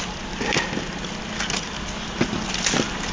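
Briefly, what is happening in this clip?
Wood fire crackling, giving a handful of irregular sharp snaps and knocks.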